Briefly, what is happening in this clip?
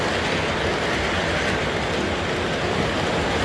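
O-gauge model trains rolling past on metal track: a steady rumble and clatter of wheels on the rails.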